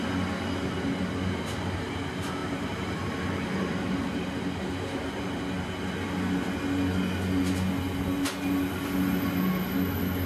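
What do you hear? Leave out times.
Laden wagons of a containerised gypsum freight train rolling past close by: a steady rumble of steel wheels on rail, broken by a few sharp clicks.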